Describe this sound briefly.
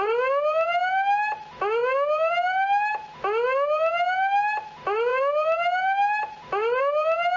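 Countdown timer's end alarm.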